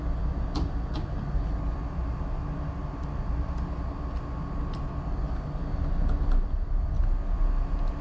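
Tusk adjustable clutch lever's cable adjuster being turned by hand to take up cable free play, giving a scattering of short sharp clicks over a steady low hum.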